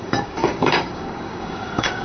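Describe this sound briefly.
Heavy butcher's cleaver chopping goat meat and bone on a wooden log chopping block.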